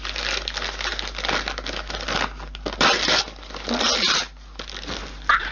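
Packaging being torn open and crumpled by hand: continuous crinkling and rustling, with two louder tearing bursts about two and a half and three and a half seconds in.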